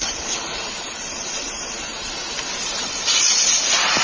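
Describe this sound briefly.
Pressure sprayer nozzle hissing as it jets a mist of insecticide and fungicide up into a fruit tree's leaves.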